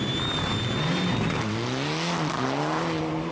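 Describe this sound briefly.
Mitsubishi Lancer Evolution rally car's turbocharged four-cylinder engine, loud, revving up and down again and again as the car slides sideways through a corner on snow, ending in a longer rev as it pulls away.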